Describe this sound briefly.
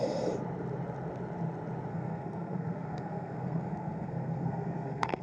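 Underwater scuba breathing through a diver's regulator.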